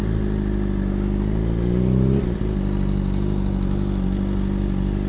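Sport motorcycle engine running at low speed. Its revs rise gently for about three seconds, then drop back and hold steady.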